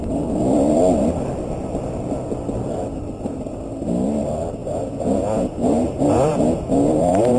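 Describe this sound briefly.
Dirt bike engine heard from the rider's own bike, revving up and dropping back again and again as the throttle is worked and gears are shifted on a trail.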